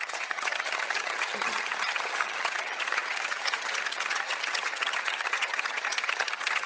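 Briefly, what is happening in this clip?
A large audience applauding: dense, steady clapping from thousands of hands that starts suddenly and keeps up without letting off.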